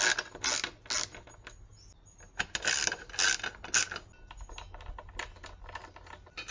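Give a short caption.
Hand socket ratchet clicking in several short bursts as 12 mm bolts are undone.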